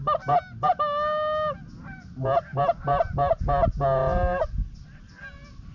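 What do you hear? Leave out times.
Canada goose honks and clucks in quick runs.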